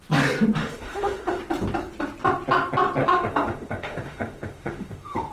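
A man laughing hard in a long fit of quick, uneven bursts, breaking into a higher-pitched wavering laugh near the end.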